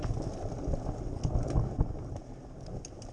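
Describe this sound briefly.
Mountain bike riding up a rough dirt trail, heard through its handlebar-mounted camera: a steady low rumble of tyre and frame vibration with wind on the microphone and scattered light rattles.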